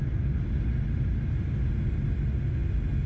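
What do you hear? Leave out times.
Airliner cabin noise during the descent to landing: a loud, steady low rumble of jet engines and airflow, with a faint steady whine above it.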